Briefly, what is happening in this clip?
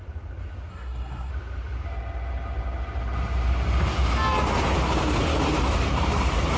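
A JR Kyushu 885-series electric limited express train approaches and passes at speed. The sound grows steadily louder with a faint steady whine.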